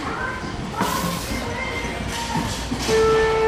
The Home Depot Emeryville 2.
The Home Depot Emeryville
Emeryville, CA, USA, November 2010